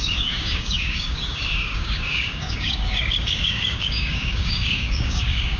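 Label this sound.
bird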